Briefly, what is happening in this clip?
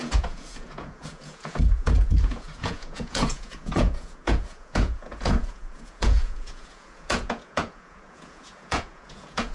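Wooden trim boards knocking and clattering as they are handled and fitted into a window frame.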